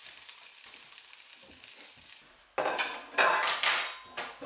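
Slices of black pudding frying softly in a pan with a faint crackle. From about two and a half seconds in, louder clattering of a plate and cutlery handled on a kitchen worktop.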